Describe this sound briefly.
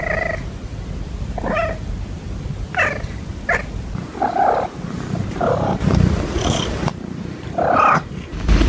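Domestic cats vocalising: a string of about ten short, separate calls.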